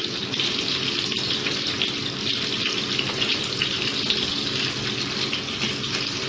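Steady hiss with a faint low hum underneath, even throughout, with no distinct knocks or events.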